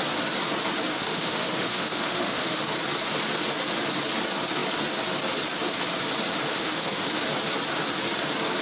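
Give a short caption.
Heavy rain falling on a translucent roof, heard from the room beneath it: a dense, steady patter of drops that never lets up.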